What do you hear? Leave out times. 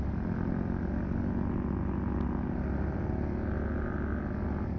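Honda CBR500R's parallel-twin engine running steadily while riding, with a constant low hum that holds the same pitch throughout.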